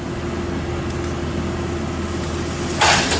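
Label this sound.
tractor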